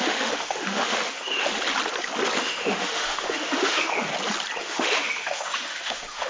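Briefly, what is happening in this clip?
Moving water with many small, irregular splashes.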